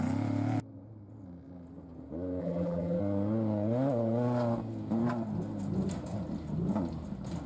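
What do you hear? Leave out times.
Off-road race trucks and buggies passing one after another, their engines revving up and down hard.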